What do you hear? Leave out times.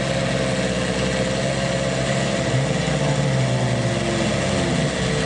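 Turbocharged four-cylinder rally car engines revving up and down as the cars pull slowly past.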